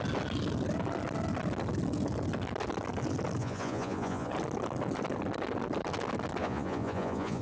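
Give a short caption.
Wind buffeting the microphone on a moving motorcycle, over the running of motorcycle engines riding in a group.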